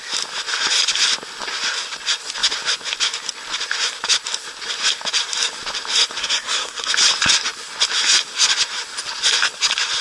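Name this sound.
grass rustling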